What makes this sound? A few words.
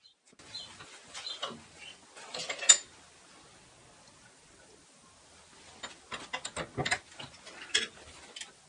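power tool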